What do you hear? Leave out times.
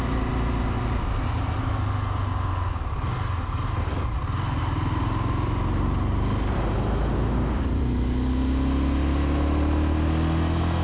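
Low-displacement motorcycle engine running under way.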